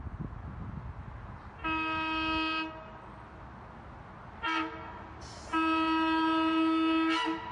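SEPTA Regional Rail train's air horn sounding as it approaches the station and road crossing: a blast of about a second, a short toot, then a longer blast of nearly two seconds. This is the long–short–long end of the standard grade-crossing horn signal.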